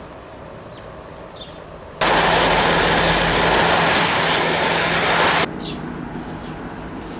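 A loud, steady rushing hiss with a faint low hum under it. It starts suddenly about two seconds in and cuts off about three and a half seconds later.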